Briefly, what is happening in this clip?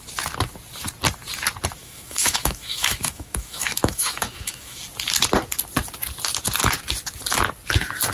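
Sticker sheets being handled and flipped through by hand.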